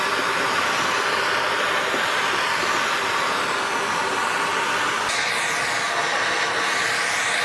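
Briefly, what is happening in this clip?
Butane canister torch burning with a steady hiss of flame as it scorches pallet-wood slats to a charred finish.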